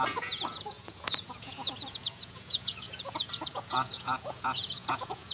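Aseel chicks peeping continuously, many short high calls a second, with an aseel hen giving a few low clucks.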